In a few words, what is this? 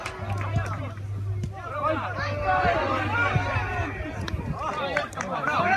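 voices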